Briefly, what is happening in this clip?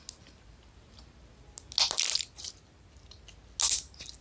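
Pink shimmery slime being squeezed and kneaded by hand, giving sticky, crackling squishes and pops.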